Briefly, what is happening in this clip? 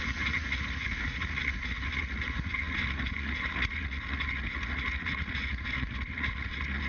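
Steady wind rush buffeting the microphone of a camera on a track bike at racing speed, mixed with the rolling hum of tyres on the velodrome's wooden boards.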